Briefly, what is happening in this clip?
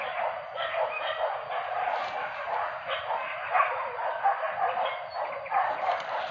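Hunting dogs barking, several at once, their barks overlapping without a break.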